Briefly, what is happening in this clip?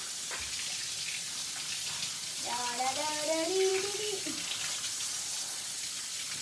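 Kitchen tap running steadily into a stainless steel sink while dishes are scrubbed, with a few small knocks.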